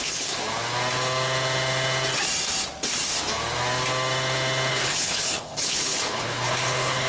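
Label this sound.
sewing machine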